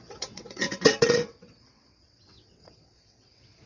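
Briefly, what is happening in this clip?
Aseel chicks peeping with faint, scattered high chirps, a few at a time.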